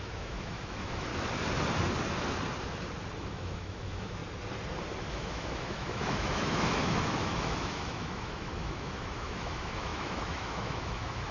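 Sea waves washing in: two slow swells of surf, about one and a half and six and a half seconds in, over a steady low rumble.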